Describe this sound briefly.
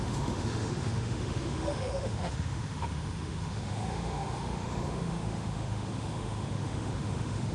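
Wind rushing over the microphone with the road noise of a vehicle riding along a wet road.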